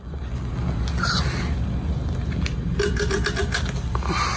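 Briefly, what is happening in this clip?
Gulf Coast Meridian ceiling fan running overhead.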